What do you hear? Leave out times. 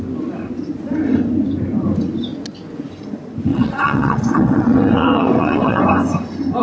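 Indistinct speech: a tour guide talking to a small group.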